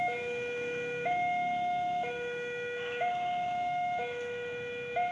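Railway level-crossing warning alarm sounding from a loudspeaker on the crossing post: a steady two-tone hi-lo signal that switches between a higher and a lower note about once a second. It warns that a train is approaching and the barrier is closed.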